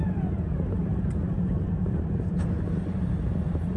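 Airbus A380 cabin noise heard from a window seat over the wing in flight: a steady, loud low rumble of airflow and engines. A high whine falls in pitch and fades away in the first half second.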